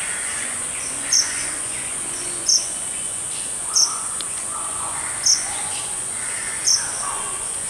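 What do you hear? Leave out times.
Steady high-pitched insect drone.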